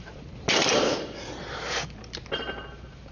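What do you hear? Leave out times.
A man breathing out hard and grunting through a heavy lifting set.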